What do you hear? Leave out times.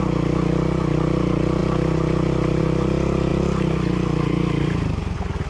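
Montesa trials motorcycle engine running steadily under throttle.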